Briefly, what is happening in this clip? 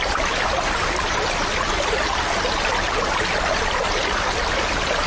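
Shallow stream running over rocks: a steady rush of flowing water with many small splashes and trickles.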